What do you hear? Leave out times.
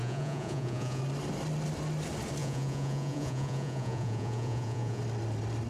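Rally car engine heard from inside the cabin, running hard on a stage.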